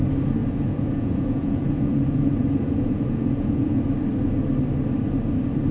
neue maastrichter, backyard - neue maas, abluft / exhaust
22.04.2009 21:00 abluft der tiefgarage, exhaust of the basement garage.